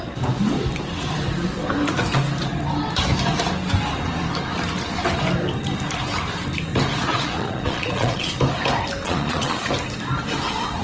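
Wooden spoon stirring a watery mixture in a stainless steel bowl: faint sloshing of liquid with scattered light knocks of the spoon against the metal.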